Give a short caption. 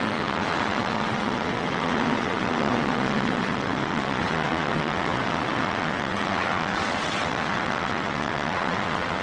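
Road traffic with semi trucks and cars passing: diesel engines running over steady tyre noise, engine pitch rising and falling as each vehicle pulls through and goes by.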